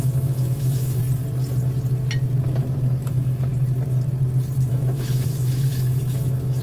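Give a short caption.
Battered pork pieces sizzling in hot oil in a wok as they are lifted out with chopsticks.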